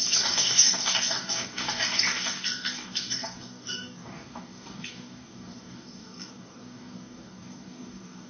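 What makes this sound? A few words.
straw in glass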